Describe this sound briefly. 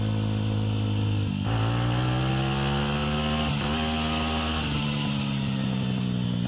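Motorcycle engine running steadily under way.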